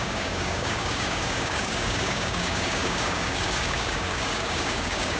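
Steady wind rumble on the microphone over the wash of small lake waves.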